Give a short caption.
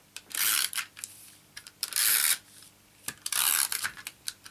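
Stampin' Up! Snail tape-runner adhesive dispenser drawn across the back of a card panel.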